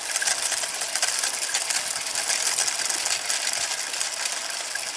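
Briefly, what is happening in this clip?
Steady rattling and rolling noise of a bicycle ride on asphalt: tyres running on the pavement and the bike's parts rattling in a dense run of fine clicks.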